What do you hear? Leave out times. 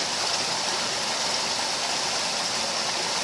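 Steady, high-pitched outdoor background hiss.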